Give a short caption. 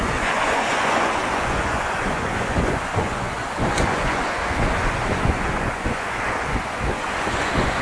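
Small waves washing up onto a pebble beach, with wind buffeting the microphone.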